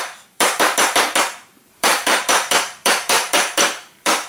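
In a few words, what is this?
hammering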